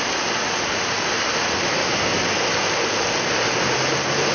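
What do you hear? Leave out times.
Heavy rain pouring down in a steady, dense hiss.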